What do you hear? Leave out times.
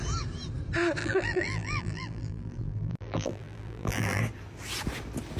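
A dog whining in short rising-and-falling cries.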